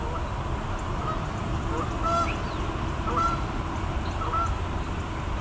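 Short bird calls repeated about once a second, over a steady low background rumble.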